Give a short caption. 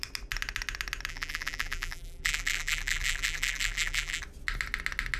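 Typing on a Salvation custom mechanical keyboard (lubed, filmed RAED switches, FR4 plate, GMK keycaps), a stream of keystroke clacks in runs with short pauses.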